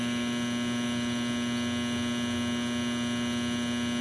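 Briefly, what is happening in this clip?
Steady electrical hum: one strong low tone with a ladder of evenly spaced overtones, unchanging throughout.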